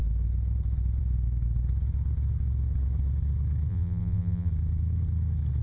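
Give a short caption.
Dodge Power Wagon's engine running at low speed as the truck crawls through mud, its pitch rising and falling with the throttle.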